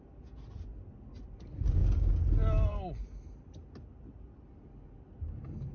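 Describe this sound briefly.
Chrysler car's engine rumbling under load as it tries to climb a snow-covered driveway.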